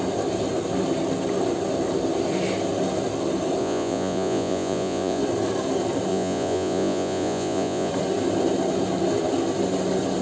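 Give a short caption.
Gulab jamun dough balls frying in hot oil in a pan: a steady low sizzle.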